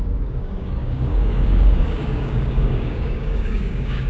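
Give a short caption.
Road and engine noise heard from inside a moving car's cabin: a steady low rumble.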